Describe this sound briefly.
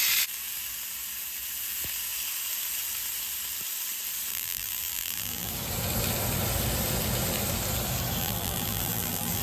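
Ribeye steak sizzling in a hot cast-iron skillet.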